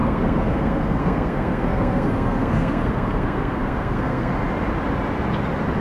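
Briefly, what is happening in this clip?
Jet engines of a Boeing VC-25A (747) making a steady, distant rumble as the airliner rolls down the runway away from the listener, the sound slowly fading.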